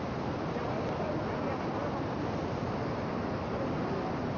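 Steady, loud rushing noise of stormy weather, even and without breaks.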